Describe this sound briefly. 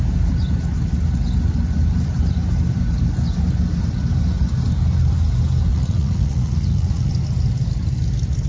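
Engines of classic cars running at low revs as they roll slowly past, a deep steady drone with no let-up.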